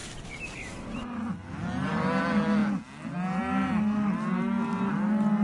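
A herd of cattle lowing, with many overlapping moos starting about a second in.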